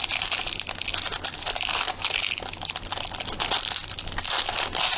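Clear plastic sleeve crinkling as it is worked off a fountain pen by hand: a stream of small crackles that grows busier in the last couple of seconds.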